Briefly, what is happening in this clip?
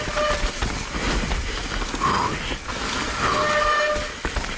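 Mountain bike descending a wet, muddy trail.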